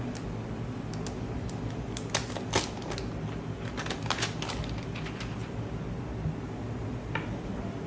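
Thin protective plastic film crackling as it is peeled off the back of a new smartphone: a burst of sharp crackles about two seconds in, another spread of crackles a little after four seconds, and a lone click near the end.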